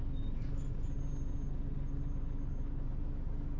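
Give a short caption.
Scania OmniLink CL94UB city bus engine running with a steady low hum, heard from inside the bus.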